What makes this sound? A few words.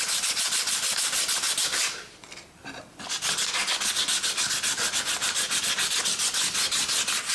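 sandpaper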